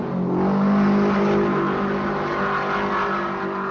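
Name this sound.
race car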